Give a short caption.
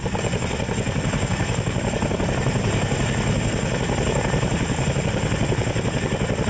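Boeing CH-47 Chinook tandem-rotor helicopter hovering close by: steady rotor and turboshaft engine noise.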